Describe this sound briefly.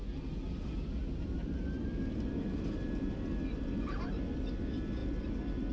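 Inside the cabin of an Airbus A320-200 at takeoff: the jet engines' steady low rumble.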